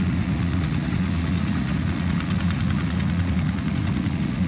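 Two-wheel walking tractor's single-cylinder diesel engine running steadily under load as it pulls a trailer stacked with sacks of rice.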